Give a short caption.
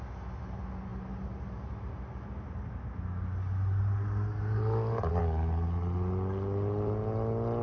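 Airbus A380 jet engines at takeoff power, a steady low rumble.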